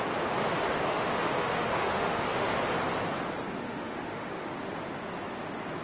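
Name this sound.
river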